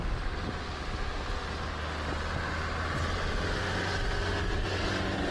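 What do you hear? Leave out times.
Nissan Terrano's TD27 turbodiesel engine working hard as the SUV drives at a snowdrift, growing steadily louder as it comes closer.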